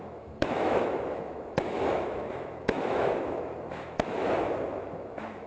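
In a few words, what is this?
fireworks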